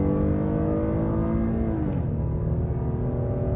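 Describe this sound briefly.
A motor vehicle engine accelerating.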